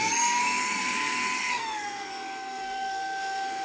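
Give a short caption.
SZUK mini cordless hand vacuum switched on, its small motor spinning up to a steady high whine.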